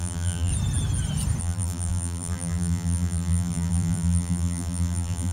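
Backyard ambience: insects trilling in a steady, evenly pulsing high-pitched chorus over a low rumble.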